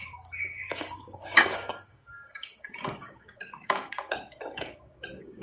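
Close-up eating sounds of spaghetti: wet slurping and chewing, with irregular clicks of metal forks against a plate. The sharpest click comes about a second in.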